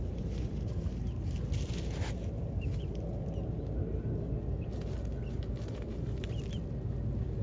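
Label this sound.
chicken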